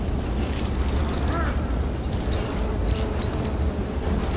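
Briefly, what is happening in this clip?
Rapid, very high, thin calls of firecrests (Taiwan flamecrest), with a steady low hum underneath.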